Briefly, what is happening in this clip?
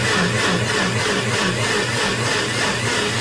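Personal blender with a stainless base: a few clicks as the cup is pressed and locked onto the base.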